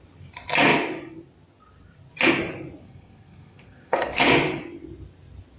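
A knife scraping and cutting along a small fresh fish as it is scaled and trimmed: three short scraping strokes, roughly two seconds apart, each starting sharply and fading quickly.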